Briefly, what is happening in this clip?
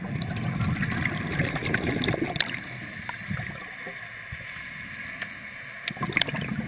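Scuba diver breathing through a regulator underwater.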